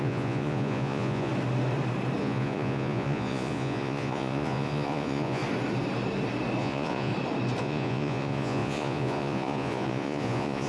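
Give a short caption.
New York City subway train moving past the platform: a loud, steady rumble of wheels on the rails with a thin high tone held over it and a few faint clicks.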